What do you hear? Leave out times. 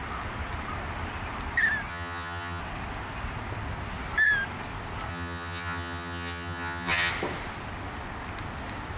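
Young kittens mewing: four high, thin mews that fall in pitch.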